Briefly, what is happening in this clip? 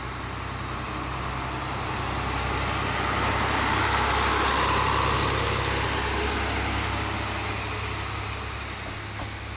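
Yamagata Railway Flower Nagai Line diesel railcar drawing close.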